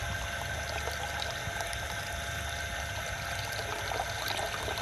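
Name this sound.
water pump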